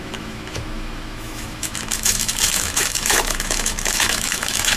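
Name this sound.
foil wrapper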